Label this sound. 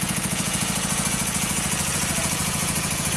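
motorcycle engine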